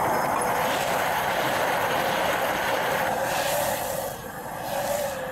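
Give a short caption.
Red wine and balsamic vinegar sauce at a rolling boil in a stainless steel saucepan on a gas burner, reducing: a steady bubbling hiss.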